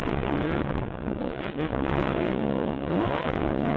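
Two-stroke Suzuki RM125 motocross engine running hard, its pitch rising and falling as the throttle is worked, with wind rushing over the helmet-camera microphone.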